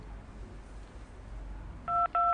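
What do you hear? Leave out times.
Telephone keypad tones as nine digits are dialled on a handset, each press a short two-note beep.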